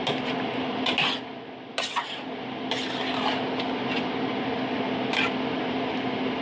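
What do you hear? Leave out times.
A metal spoon clinking and scraping against a stainless steel cooking pot in scattered knocks while the sauce is stirred, over a steady hum.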